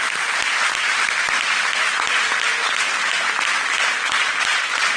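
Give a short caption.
Large audience applauding.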